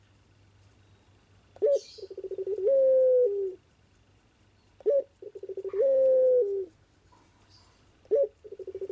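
Pale ring-necked (Barbary) dove, the 'puter pelung', cooing three times, about every three seconds, as it bows. Each call is a short sharp note, then a quick rolling run-in, then a long held coo that drops in pitch at the end.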